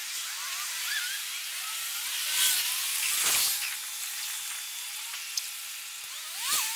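Downtown street traffic sped up twelve times, heard as a steady high hiss with short gliding chirps. Two louder whooshing swells come about two and a half to three and a half seconds in and again about six and a half seconds in, passing vehicles compressed into a second each.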